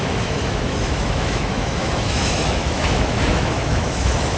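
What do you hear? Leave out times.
Loaded autorack freight cars rolling past, steel wheels rumbling steadily on the rails.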